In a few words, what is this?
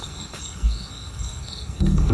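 door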